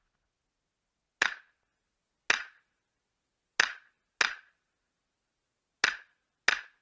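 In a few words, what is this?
gunshot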